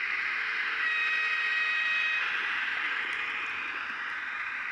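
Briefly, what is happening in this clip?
Model railway train running past: a steady running and rolling noise that builds as it approaches and fades away after it passes.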